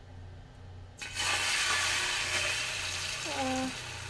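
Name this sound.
frying egg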